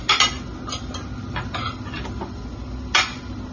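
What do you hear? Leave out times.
Irregular sharp clinks and clicks of spoons and hands on plates, a bowl and a rice cooker pot as people eat a meal, over a low steady hum.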